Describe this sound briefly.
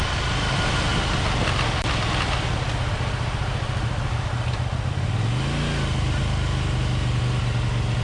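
1985 Honda VT250F Integra's 250 cc V-twin engine running on the move.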